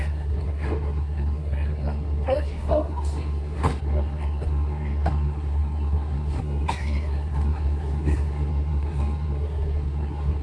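Steady low rumble of a bus heard from inside the passenger cabin, with a few sharp clicks or rattles, about four and seven seconds in.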